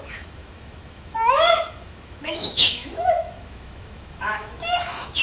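African grey parrot calling: a run of four or five short pitched calls, several of them rising in pitch.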